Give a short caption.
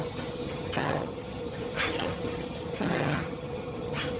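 Speed Queen front-loading washer's drum tumbling a load.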